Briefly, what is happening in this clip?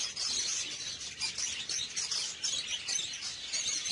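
A flock of caged budgerigars chattering, with many overlapping high chirps and warbles running on without a break.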